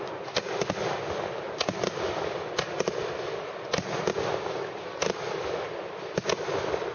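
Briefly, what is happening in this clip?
Fireworks display: many shells bursting in quick succession.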